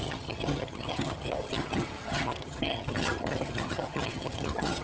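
Close-miked eating sounds: chewing, and fingers picking through fried fish and rice on a plate, many small irregular clicks and crackles.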